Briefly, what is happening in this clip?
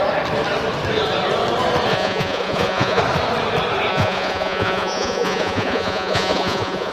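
Small juggling balls bouncing sharply off a sports-hall floor and being caught.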